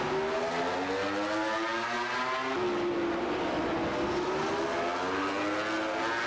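Racing motorcycle engine at high revs, accelerating with a rising pitch, a gear change about two and a half seconds in, then climbing again.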